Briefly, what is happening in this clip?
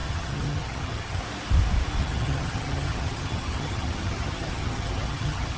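Open microphone picking up a steady hiss and a faint hum, with a few scattered low thumps.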